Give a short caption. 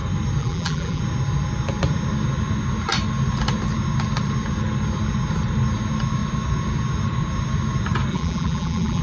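Light clicks and scrapes of a plastic spoon scraping pineapple fruit out of a small plastic cup, sparse and faint.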